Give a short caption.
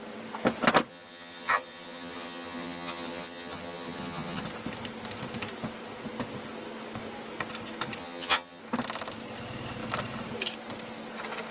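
Knocks, clicks and rag rubbing from handling and wiping the metal housing of a vintage Porter-Cable belt sander, over a steady hum.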